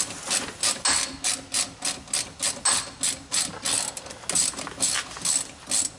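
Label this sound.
ratchet wrench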